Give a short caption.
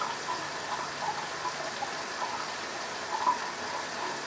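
Safety razor scraping through two or three days' stubble on the chin in short, irregular strokes, over a steady rushing hiss.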